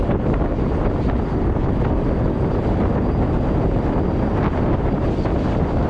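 Steady wind noise buffeting the microphone of a moving motorcycle rider, a dense rush heaviest in the lows, with a faint high steady whine underneath.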